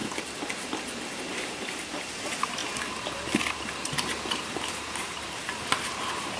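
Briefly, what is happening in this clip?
Bernese mountain dog licking ice cream out of a small cup, with wet lapping and irregular small clicks and knocks as the cup is nosed about on the carpet.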